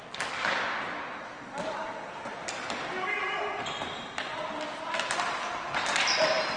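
Ball hockey play on a hard gym floor: repeated sharp clacks of sticks hitting the ball and floor, with brief high squeaks and players' shouts, echoing in the hall.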